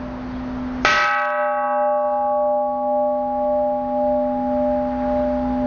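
Large hanging bronze temple bell (the kansho of a Jodo Shinshu temple) struck once about a second in with a hand-held striker, over the ring of the previous stroke. The bright clang fades within a couple of seconds, leaving a few deep steady tones that hum on with a slow wavering. It is rung to call the start of the Buddhist service.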